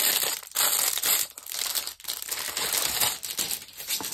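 Clear plastic packaging bag crinkling as hands handle it and draw out the acrylic piece inside, in uneven spells with short breaks.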